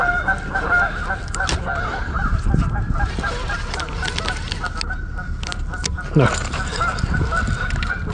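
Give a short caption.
A flock of geese honking, many calls overlapping and carrying on almost without a break, with a few sharp clicks here and there.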